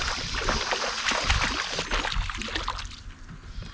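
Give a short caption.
Water sloshing and lapping against a small fishing boat, with scattered light clicks and knocks.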